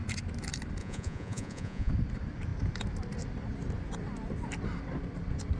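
A cooked prawn being peeled and eaten: a scattering of sharp clicks and crackles from shell and mouth, over a steady low rumble.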